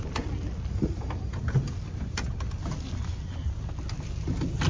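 Steady low rumble of a running vehicle, with scattered clicks and rattles and faint voices in the background.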